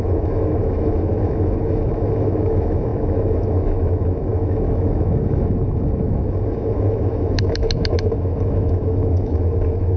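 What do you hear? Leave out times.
Steady rumble of wind buffeting and tyre noise picked up by a bicycle-mounted action camera while riding along a paved path.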